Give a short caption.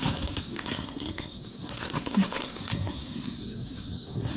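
Clear plastic snack bag crinkling and rustling as it is handled.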